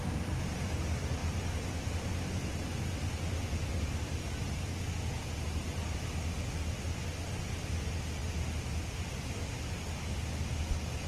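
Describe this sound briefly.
Steady rushing noise with a constant low hum.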